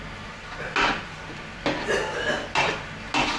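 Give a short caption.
A metal spatula scraping and knocking against a steel wok while stirring a thick sauce.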